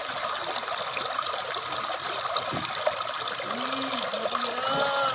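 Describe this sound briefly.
Shallow stream flowing steadily over rocks, a continuous trickling of water.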